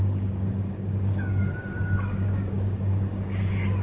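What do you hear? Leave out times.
Cats meowing on and off, about a dozen calls, some short and some drawn out with a falling or rising pitch, over a steady low hum.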